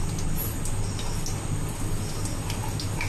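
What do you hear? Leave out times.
Nimki dough pieces frying in lightly warm oil in a frying pan: a gentle sizzle with scattered small crackling ticks over a low steady hum. The oil is kept only lightly hot so the nimki fry slowly.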